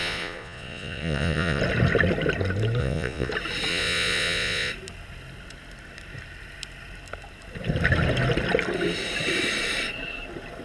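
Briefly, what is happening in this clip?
Scuba diver breathing through a regulator, heard through an underwater camera housing: five breaths, each a short hiss of inhalation and a burst of gurgling exhaled bubbles, over a steady underwater hiss.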